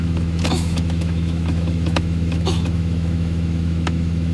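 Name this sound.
truck engine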